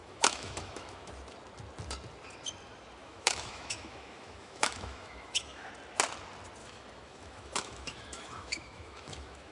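Badminton rally: rackets strike the shuttlecock in sharp cracks roughly every one and a half seconds, with lighter clicks and brief high squeaks between the hits.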